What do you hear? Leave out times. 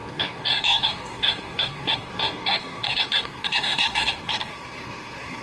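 Squeaky, honking noise made by a dog.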